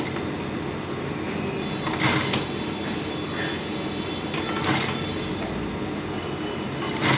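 Industrial single-needle sewing machine stitching in four short bursts, each well under a second, as fabric is gathered by hand into a ruffle between runs, over a steady low hum.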